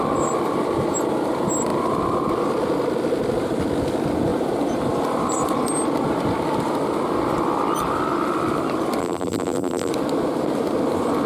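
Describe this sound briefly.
Wind rushing steadily over the microphone.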